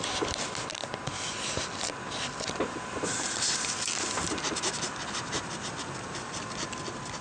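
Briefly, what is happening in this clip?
Fingers and fingernails tapping, scratching and rustling on the paper pages of a spiral-bound notebook, close to the microphone, in bursts of quick clicks.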